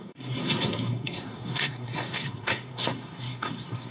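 Handling noise from a phone camera being moved: irregular rustling with a few sharp clicks and taps, the loudest near the middle.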